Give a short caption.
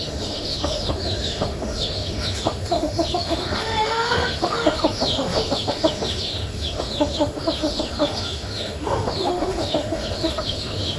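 Chickens clucking as they forage.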